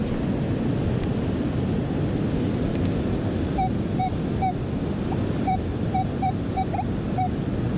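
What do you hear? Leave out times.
Steady rush of breaking surf with wind on the microphone.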